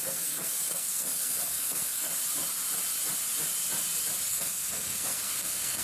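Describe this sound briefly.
NSW 59 class 2-8-2 steam locomotive 5917 running slowly into a station platform and coming to a stop, with steam hissing.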